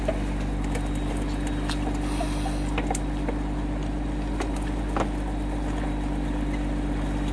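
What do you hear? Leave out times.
A small fishing boat's motor running steadily at an even pitch, with a few faint knocks over it.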